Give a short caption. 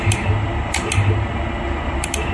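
Computer keyboard key tapped repeatedly, about seven quick presses, each a short double click of press and release, over a faint low hum. The taps are jogging the CNC router's Z axis down in small steps.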